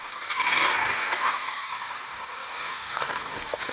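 A gloved hand brushing hail off a motorcycle seat: scraping swipes in the first second, then a few light clicks.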